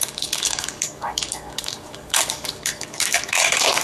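A trading-card pack's wrapper crinkling and being torn open by gloved hands: a run of crackles and rustles, loudest in two bursts about two and a half and three and a half seconds in.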